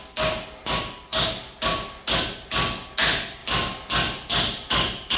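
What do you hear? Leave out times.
Hammer blows on an aluminium welded test piece clamped in a steel vise, bending it over in a bend test of the weld.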